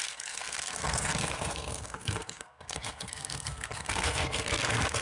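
Orange plastic courier mailer bag crinkling and rustling as it is handled and cut open with scissors: a dense crackle of small clicks, with a brief pause about two and a half seconds in.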